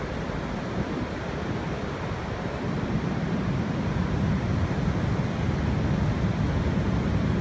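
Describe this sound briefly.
Steady rush of ocean surf breaking on a beach, mixed with wind on the microphone.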